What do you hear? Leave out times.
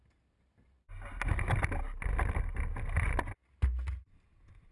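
Rustling, rubbing and knocking from a person moving and climbing, picked up close on an action camera's microphone.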